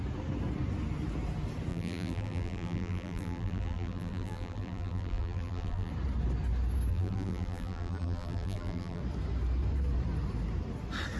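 City street ambience: road traffic passing, a steady low rumble that swells in the middle, with the voices of passers-by.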